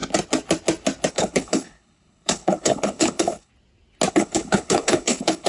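A wire balloon whisk beating cream in a stainless steel bowl, its wires clicking against the metal in three quick runs of about seven strokes a second, with short pauses between.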